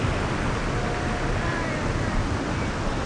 studenice, slovenia - confluence, three springs
Poljčane, Slovenia, 1 May 2013